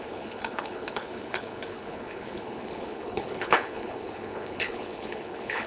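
Chopped onion, beans and carrot frying in oil in a pan: a steady, fairly quiet sizzle. A spatula stirring them scrapes and taps against the pan now and then, most sharply about three and a half seconds in.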